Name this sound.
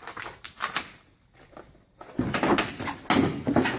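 footsteps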